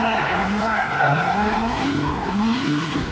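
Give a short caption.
Turbocharged drift car's engine revving hard.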